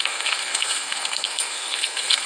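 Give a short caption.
Scratchy rustles and light, irregular clicks of a binding being wrapped and pulled tight around a joint of bamboo poles, the poles now and then knocking lightly.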